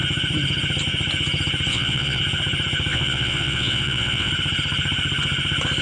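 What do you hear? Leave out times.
A motor running steadily in the background, an even, fast low pulsing, under a constant high-pitched chorus of night insects, with a few faint clicks.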